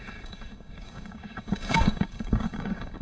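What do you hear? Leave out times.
Footsteps rustling and crunching through dry fallen oak leaves.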